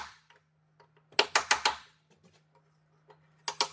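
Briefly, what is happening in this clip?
Hammer rapidly tapping a chisel into the wooden edge of a door, cutting the shallow mortise for a deadbolt latch plate.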